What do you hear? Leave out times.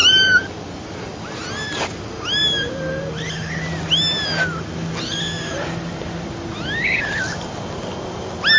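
Several four-week-old kittens mewing, short high-pitched cries repeated over and over, sometimes two at once.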